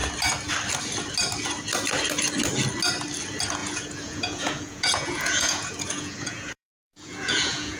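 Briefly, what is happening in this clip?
Wire balloon whisk stirring thick egg batter in a metal bowl as flour is mixed in.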